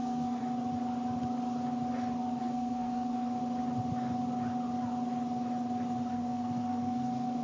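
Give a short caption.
Steady electrical hum made of two pure tones, one low and one higher, with a few faint clicks as a vaccine syringe and vial are handled.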